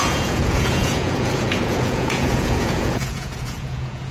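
Freshwater snails tipped out of a plastic bag onto a steel plate: the bag rustles and the shells give a few sharp clicks against the metal, growing quieter after about three seconds.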